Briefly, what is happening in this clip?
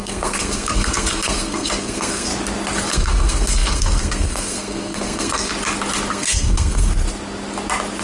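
A metal spoon stirring a thick mayonnaise-based sauce in a small stainless steel bowl, clinking and scraping quickly against the sides.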